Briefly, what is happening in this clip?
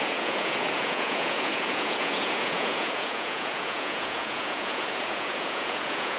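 Shallow mountain stream rushing over rocks, a steady wash of water.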